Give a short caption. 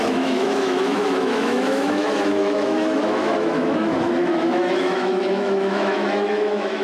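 Several winged sprint cars racing on a small dirt oval, their engines running hard together, with the engine notes rising and falling over one another as the cars lap.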